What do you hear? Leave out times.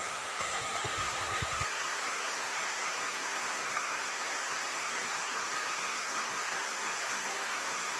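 Rushing of a river in flood, fast muddy water running in a steady wash.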